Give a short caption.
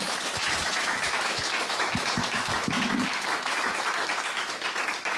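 Audience applauding.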